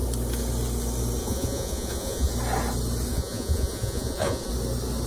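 Steady low hum of room tone with one sharp click about four and a half seconds in.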